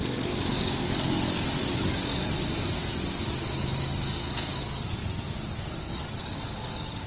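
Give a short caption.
Road traffic going by on a town street: motorbikes and cars passing.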